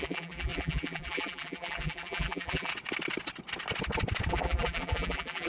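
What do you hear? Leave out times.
Hand grease gun being pumped into the grease fitting of a new mower deck spindle.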